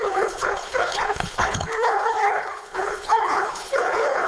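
Hunting dogs baying and barking in quick, overlapping calls at a mountain lion treed above them.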